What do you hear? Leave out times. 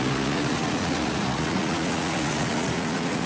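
Racing kart engines running at speed around an indoor oval track, a steady loud engine drone with slight wavering in pitch, echoing in a large arena building.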